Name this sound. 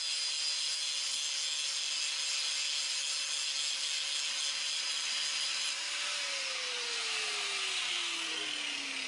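angle grinder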